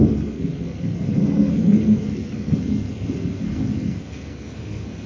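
A thunderclap breaks in suddenly and rumbles on deep and low for about four seconds before dying away, over the steady hiss of falling rain.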